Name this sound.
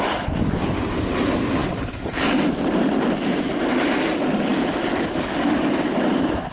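snow carving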